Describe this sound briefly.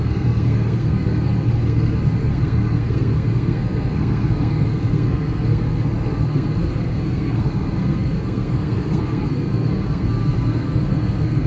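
Steady low drone inside the cabin of an Airbus A350-900 climbing out after takeoff: the noise of its Rolls-Royce Trent XWB engines and the airflow, with faint steady tones above it.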